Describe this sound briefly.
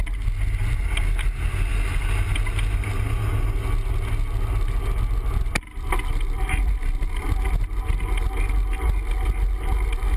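Wind buffeting the microphone of a bicycle-mounted camera while riding along a road, a steady low rumble with road noise.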